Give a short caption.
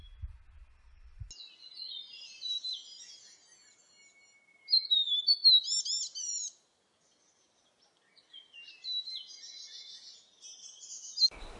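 Three birds' calls in succession. First, Morrison's fulvettas giving busy high chattering calls. Next, a Taiwan fulvetta's thin, high, upward-flicking notes, repeated over a steady hiss.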